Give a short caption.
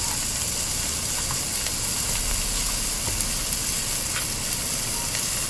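Hamburger patties sizzling on a propane flat-top griddle: a steady frying hiss with a few faint clicks.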